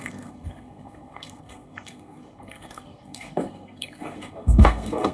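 Close-up chewing of a thick-crust bacon and cheese pizza slice, with soft mouth clicks and smacks. A louder bite comes about four and a half seconds in, with a thump.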